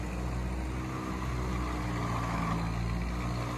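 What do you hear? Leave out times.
1952 Ford 8N tractor's four-cylinder flathead engine running steadily, belt-driving a McCormick-Deering No. 5 silo filler chopping corn.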